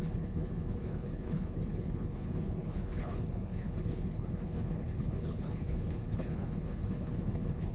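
Interior of a Class 170 Turbostar diesel multiple unit on the move: a steady low drone from the underfloor diesel engine, with a few constant humming tones and the rumble of the wheels on the track.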